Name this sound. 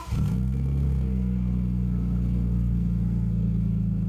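car exhaust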